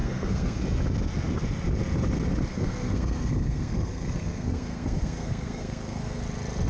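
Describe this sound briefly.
Small 50cc motorcycle engine running under way.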